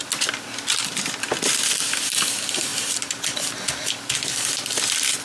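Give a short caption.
Paper rustling and crinkling as hands press and rub a freshly glued patterned-paper panel with a tracing-paper window down onto a journal page.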